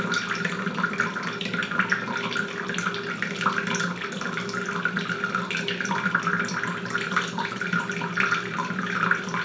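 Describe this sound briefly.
A steady stream of filtered water running from a Sawyer Mini water filter into a plastic cup, a continuous splashing trickle during a flow-rate test.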